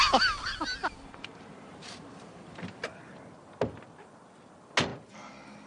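A loud wavering, pitched sound breaks off about a second in. Then come a few knocks and clicks of a car door being handled, and a car door slams shut about five seconds in.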